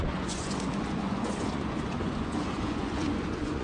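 Steady outdoor background noise with a faint low, steady hum under it, after a voice trails off at the very start.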